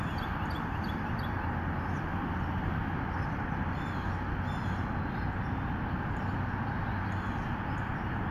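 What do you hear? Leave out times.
Steady outdoor hiss on a tree-top nest camera's microphone.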